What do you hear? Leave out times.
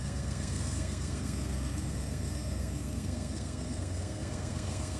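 Canadian Pacific diesel locomotive leading a tank-car train, its engine running with a steady low rumble as it approaches slowly.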